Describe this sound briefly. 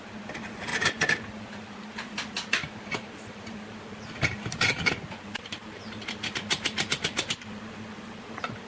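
Wood lathe running with a steady motor hum, broken by scattered knocks and bursts of rapid, even ticking.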